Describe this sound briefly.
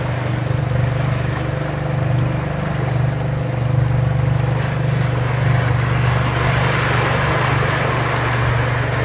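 A steady low motor hum runs under a rushing noise that swells and fades.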